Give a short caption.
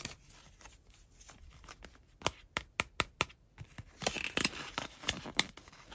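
Close-up handling of a plastic egg capsule and a small plush toy.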